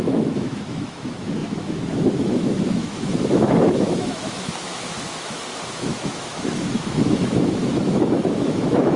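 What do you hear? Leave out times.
Wind buffeting the microphone: a low, rough rumble that swells and eases in gusts.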